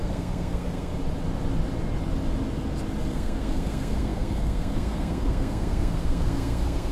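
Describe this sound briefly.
Scania P250 lorry's diesel engine running on the move, heard inside the cab with a steady drone and tyre and road noise.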